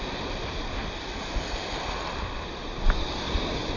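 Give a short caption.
Sea surf washing and breaking in the shallows, a steady rush of water, with wind on the microphone and a couple of brief knocks.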